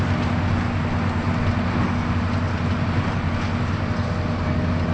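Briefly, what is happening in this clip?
Fendt tractor diesel engines running steadily under field load, with the noise of hay machinery working.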